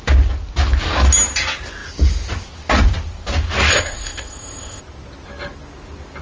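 Several sharp metal clacks and knocks in the first four seconds as a hand tap wrench is handled and fitted onto a thread tap in an aluminium engine case, followed by a few faint light ticks.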